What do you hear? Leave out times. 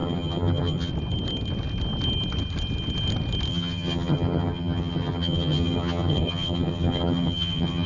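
A bike-mounted trail bell on an electric mountain bike ringing continuously as the bike jolts down a dirt trail, over a steady low rumble of the ride.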